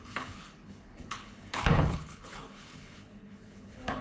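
A few light knocks and one loud thump about two seconds in.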